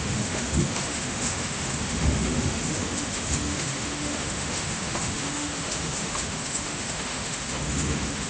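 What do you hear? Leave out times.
Heavy rain falling steadily, with many single drops ticking close to the microphone.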